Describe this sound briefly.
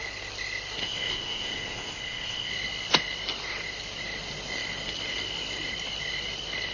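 Crickets chirping in a steady night chorus.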